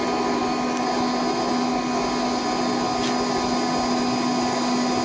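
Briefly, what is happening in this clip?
Durst RCP20 print processor running: its new geared DC drive motor turns the rollers with a steady, even hum and a constant tone. It draws a sheet of paper in through the roller transport.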